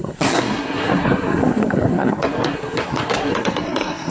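Aerial fireworks display: a loud sharp shell burst about half a second in, then a run of quick sharp pops from about two seconds on, and a whistle falling in pitch near the end, over a steady low rumble.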